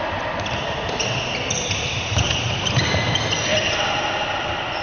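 A handball bouncing and slapping on a sports-hall court several times, with high shoe squeaks on the floor in between and a reverberant hall echo.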